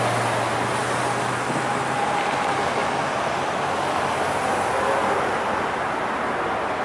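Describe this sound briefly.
Road traffic: cars and pickup trucks driving through the crossing, their engine and tyre noise rising and falling as each one passes.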